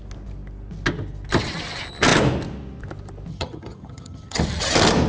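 Electric ratchet running bolts down: two whirring bursts of about a second each, about two seconds in and again about five seconds in, one for each of the top two bolts.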